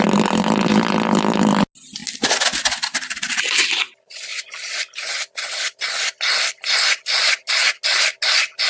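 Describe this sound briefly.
Kinetic sand being cut and scraped with a stick and a craft knife, a series of soft crunching scrapes.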